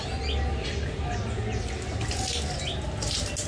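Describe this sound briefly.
Birds calling and chirping: many short high chirps and quick rising calls come one after another, over a low rumble.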